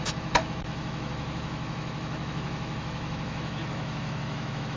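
A fishing boat's engine running steadily, with a low even drone. A few sharp knocks sound in the first second.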